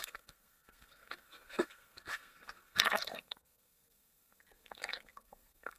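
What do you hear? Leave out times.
Close handling noise on a chest-mounted camera.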